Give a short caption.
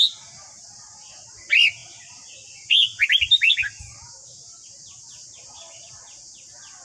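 Red-whiskered bulbul singing.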